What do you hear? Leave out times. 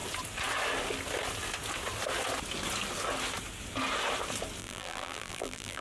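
Hands squishing and turning raw chicken pieces in a wet spice marinade with chopped coriander and mint, in a large metal pot: irregular wet squelching strokes.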